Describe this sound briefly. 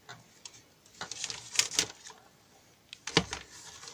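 Handling noise: irregular clicks, taps and short rustles of small objects being moved about, a few of them sharper and louder than the rest.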